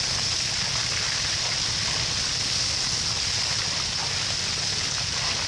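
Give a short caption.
Water spraying from a hose onto elephant grass: a steady hissing rush, with a low rumble underneath.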